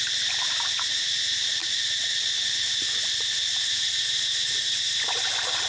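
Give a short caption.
Steady high-pitched drone of forest insects that does not change.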